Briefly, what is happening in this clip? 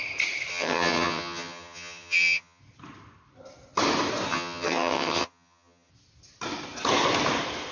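Tennis rally on an indoor hard court.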